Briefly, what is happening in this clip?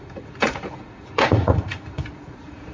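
French bulldog puppy gnawing a deer antler.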